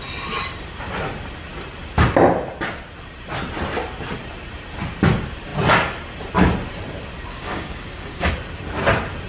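A series of irregular metal clanks and knocks as a steam engine piston and its bolted-on follower are worked with a wrench and lifted out of the cylinder. The loudest clank comes a little over one and a half seconds in.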